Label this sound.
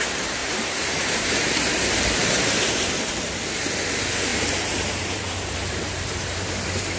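sea waves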